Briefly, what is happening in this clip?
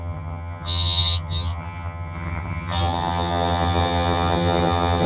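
3DR Solo quadcopter starting up for takeoff.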